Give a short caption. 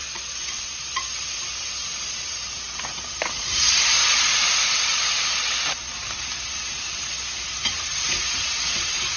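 Shrimp stir-frying in a frying pan, sizzling steadily while wooden chopsticks stir and click against the pan as they brown.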